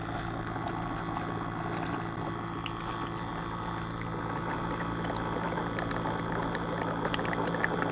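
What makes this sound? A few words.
water bubbling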